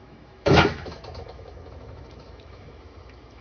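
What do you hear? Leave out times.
Two clunks of kitchen tongs and blanched corn cobs against a stainless steel bowl.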